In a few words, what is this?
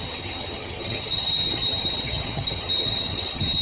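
ringing tone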